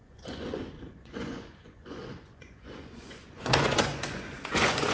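Crinkling plastic snack wrapper being handled and torn open. It comes in a few soft rustles at first, then turns into loud, dense crackling from about three and a half seconds in.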